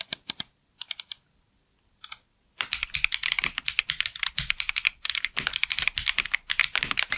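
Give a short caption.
Typing on a Dymium 65 aluminium 65% mechanical keyboard with lubed Epomaker Wisteria linear switches and Aifei double-shot ABS keycaps. A few scattered clicks come first.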